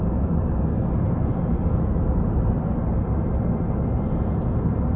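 Steady low rumble of engine and airflow noise inside the cabin of an Airbus A350-900, its Rolls-Royce Trent XWB engines running as it descends towards landing.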